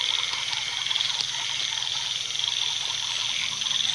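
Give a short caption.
Night chorus of frogs croaking in quick repeated calls over a steady high trill of crickets and other insects.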